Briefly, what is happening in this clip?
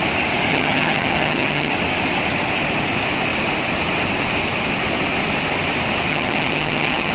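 Waterfall: river water pouring in white rapids over rock ledges, a steady, unbroken rush with a strong hiss.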